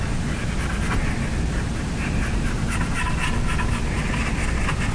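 Short scratchy brush strokes: a small flat brush dabbing and dragging acrylic paint across a paper-faced foam board. The strokes are sparse at first, then come quickly one after another from about halfway through.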